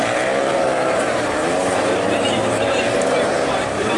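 Several Renault Clio rallycross cars racing in a pack, their engines revving, with the notes rising and falling in pitch as the cars accelerate and shift.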